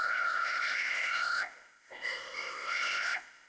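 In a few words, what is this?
hog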